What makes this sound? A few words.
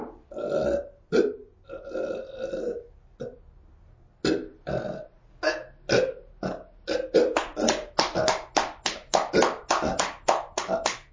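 belching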